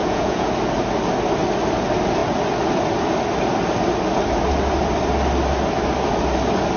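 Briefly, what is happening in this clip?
Steady rain falling, an unbroken even hiss.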